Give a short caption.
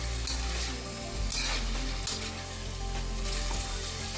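Chicken pieces in tomato sauce sizzling in a wide metal wok as they are stirred with a metal spatula, the spatula scraping and clinking against the pan many times.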